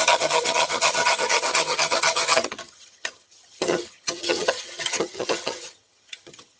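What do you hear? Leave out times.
Green bamboo poles scraping and rubbing against each other as they are dragged and laid side by side.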